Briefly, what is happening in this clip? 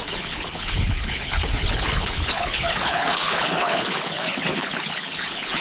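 Chickens clucking in the pen.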